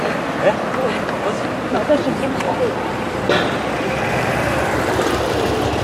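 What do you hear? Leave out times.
Outdoor street background at a road race.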